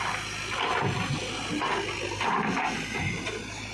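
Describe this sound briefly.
JCB 3DX backhoe loader's diesel engine running steadily while soil and clods tip from the backhoe bucket into a steel tractor trolley.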